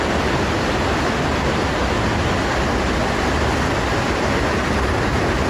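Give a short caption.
Ocean surf breaking on a beach: a steady, unbroken rush of noise with no single wave standing out.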